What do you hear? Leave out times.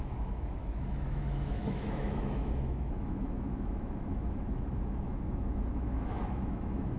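Road noise inside a moving car.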